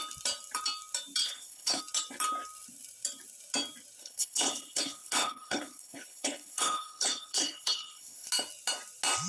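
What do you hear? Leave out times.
Perforated metal spatula scraping and clinking against a stainless steel pan in quick repeated strokes while garlic cloves and sliced shallots are sautéed in oil, with a faint sizzle underneath.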